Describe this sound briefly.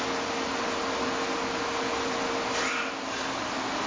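Electric pedestal fan running: a steady rush of air with a faint motor hum.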